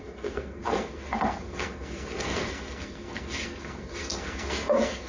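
Scattered small handling noises at a meal table: food wrappers rustling, cups and a drink carton being picked up and set down. A single sharper knock about four and a half seconds in is the loudest sound.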